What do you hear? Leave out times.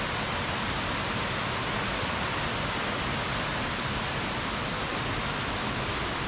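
Waterfall spilling over stone ledges.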